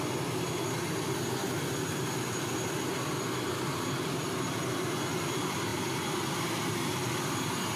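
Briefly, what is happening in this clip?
Turboprop airliner engine running on the ground.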